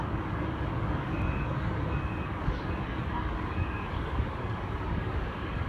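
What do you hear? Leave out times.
Engines of a large jet climbing away after takeoff, a steady rumbling roar with wind buffeting the microphone.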